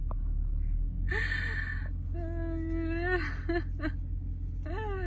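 A woman's wordless, drawn-out vocal sounds: a short one, then a long held 'ooh', then a sliding one near the end. Under them runs the steady low rumble of a car idling in stopped traffic.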